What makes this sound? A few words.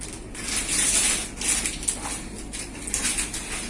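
rustling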